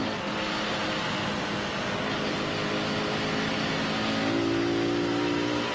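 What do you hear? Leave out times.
Zontes G155 motorcycle's single-cylinder engine under way, its note climbing in pitch in three surges of acceleration as the throttle opens, over a steady rush of wind and road noise.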